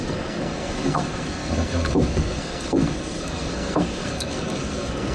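Water slapping against the hull of a small drifting boat: five short, sharp slaps at irregular intervals about a second apart, over a steady low wash of sea and wind.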